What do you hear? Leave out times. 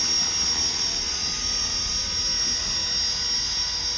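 Blade SR electric RC helicopter's motor and main rotor running: a steady high-pitched whine with rotor noise, growing a little louder as it lifts off into a low hover.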